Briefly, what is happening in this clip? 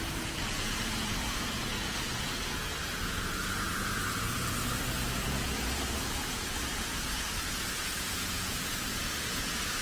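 Road traffic passing on wet asphalt: steady tyre hiss and engine rumble from cars going by.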